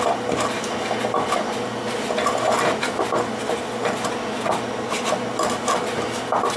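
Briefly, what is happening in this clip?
Metal muffin tin being handled, giving light, irregular clinks and taps as biscuit dough is pressed into one of its cups.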